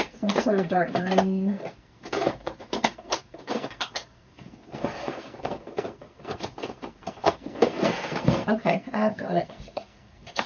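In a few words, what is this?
voice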